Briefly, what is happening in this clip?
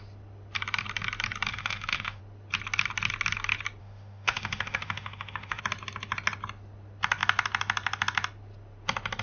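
Typing on a custom 60% mechanical keyboard with lubed Gateron Milky Top Black linear switches, a polycarbonate plate and DSA keycaps in a plastic case.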